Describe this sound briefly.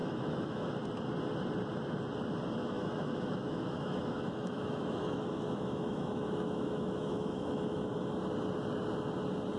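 Cabin noise inside a Boeing 737-700 on approach: the steady rush of airflow with the hum of its CFM56-7 turbofan engines.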